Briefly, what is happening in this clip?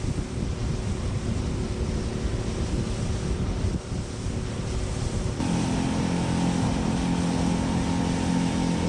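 Outboard motor of a small aluminium boat running under way, with wind buffeting the microphone and water rushing past the hull.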